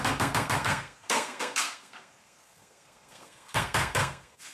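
Fast run of sharp knocks for about a second, then two separate knocks, a pause, and two or three more, as the conservatory's internal eaves cover trim is fitted by hand overhead.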